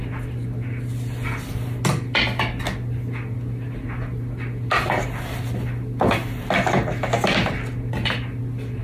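Ashford rigid heddle loom in use: wooden knocks and clacks as the heddle is shifted and beaten against the weft, in small clusters a few seconds apart, over a steady low hum.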